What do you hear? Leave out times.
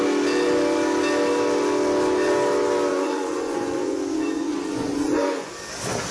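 Steam locomotive's chime whistle sounding over a steady hiss of steam.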